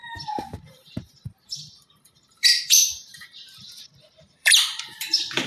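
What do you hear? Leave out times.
Caged lovebirds chirping and squawking in short bouts.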